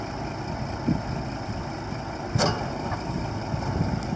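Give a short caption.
Scania R480 truck's diesel engine idling steadily.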